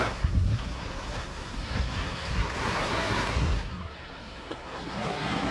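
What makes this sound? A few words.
ocean waves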